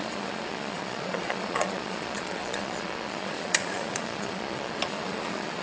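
Scattered light clicks and ticks as enamelled copper magnet wire is handled and snipped with scissors on a voice-coil former, the sharpest click a little past the middle, over a steady hum.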